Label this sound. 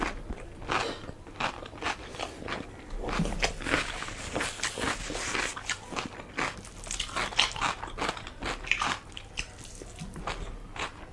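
chewing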